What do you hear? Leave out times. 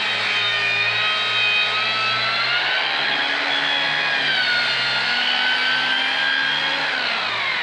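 Electric angle grinder with a coarse 60-grit sanding disc, sanding a wooden door. Its motor whine wavers in pitch as the disc is pressed into the wood and eased off.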